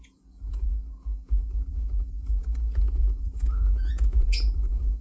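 Typing on a computer keyboard: a run of irregular keystroke clicks over a strong, deep low rumble, with a faint steady hum underneath.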